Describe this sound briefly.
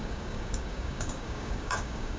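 Computer mouse clicking, single clicks at irregular intervals, over a steady low electrical hum.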